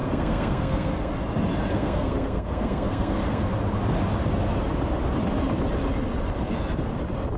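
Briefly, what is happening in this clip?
Enclosed autorack freight cars of a long train rolling past at speed: a steady, loud noise of steel wheels running on the rails.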